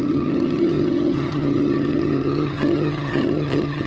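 YCF Bigy pit bike's single-cylinder four-stroke engine running under throttle, heard from on board. The revs drop and climb again several times in the second half.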